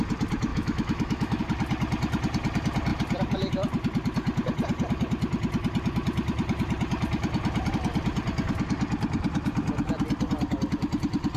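Engine of a motorized bangka (outrigger boat) running steadily under way, a loud, fast, even chugging.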